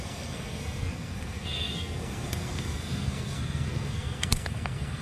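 Steady low rumble of road traffic, with a few faint clicks about four and a half seconds in.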